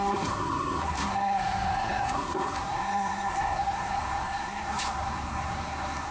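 Electric motor of a slipper sole cutting press humming steadily while the press comes down and cuts a sandal sole out of a foam sheet; its hum changes pitch a few times under the load, with a few clicks and a sharper knock about two seconds in.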